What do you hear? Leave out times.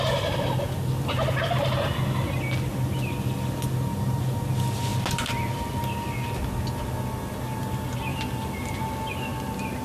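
Wild turkey toms gobbling.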